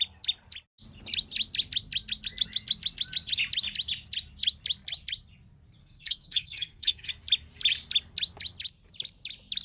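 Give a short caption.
Bar-winged prinia (ciblek) singing in full voice.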